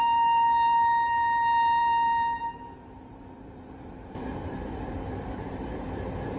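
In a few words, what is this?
train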